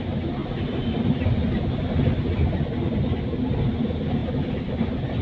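Steady engine and road rumble inside a town bus, heard from a passenger seat.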